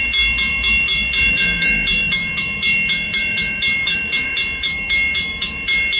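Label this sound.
crossing bell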